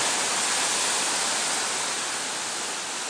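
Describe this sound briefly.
Ocean surf breaking and washing up a sandy beach.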